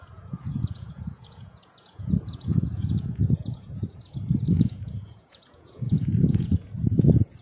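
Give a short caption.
Handling noise from steel wire being threaded through and tied onto a plastic string-trimmer head: irregular low rumbles and rustling close to the microphone.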